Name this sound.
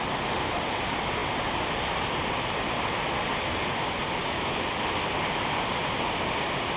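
rushing water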